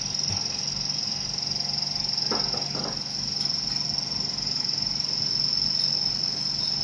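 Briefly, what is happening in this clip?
A steady high-pitched whine over a low hum.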